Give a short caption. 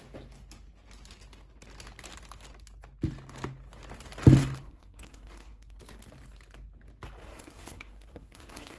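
A plastic shopping bag and wrapping paper rustling and crinkling as wrapped parcels are lifted out and handled, with a few sharp knocks on the table.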